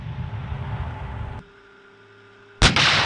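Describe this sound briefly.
Bradley fighting vehicles' diesel engines running with a steady whine.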